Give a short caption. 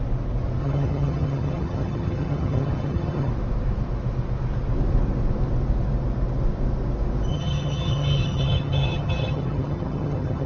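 Steady low rumble of a car on the road, engine and tyre noise.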